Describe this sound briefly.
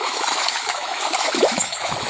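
Muddy water sloshing and splashing as a pair of bullocks drag a heavy levelling board through a flooded paddy field, puddling the mud. Irregular splashes and squelches run through a continuous watery wash.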